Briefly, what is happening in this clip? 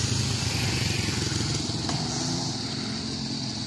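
Road traffic.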